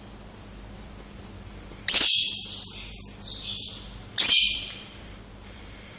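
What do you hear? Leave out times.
Lovebirds giving loud, sharp, high-pitched calls.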